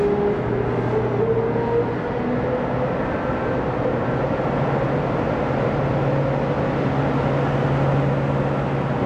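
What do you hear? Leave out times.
Electric train's traction inverter and motors whining as the train pulls away.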